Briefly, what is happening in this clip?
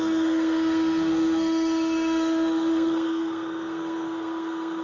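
Router in a router table spinning up with a rising whine, running at a steady high pitch while a workpiece is fed past a 45-degree chamfer bit to cut a chamfer, with rougher cutting noise during the passes.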